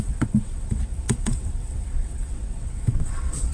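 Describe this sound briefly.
Sharp clicks from a laptop being used, several in quick, irregular succession.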